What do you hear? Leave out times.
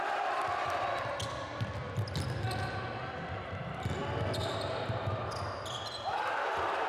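A basketball being dribbled and bouncing on a hardwood court, with people's voices calling out in the arena.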